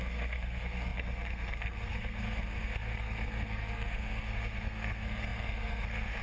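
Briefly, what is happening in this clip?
Kolb ultralight aircraft's engine running steadily in flight.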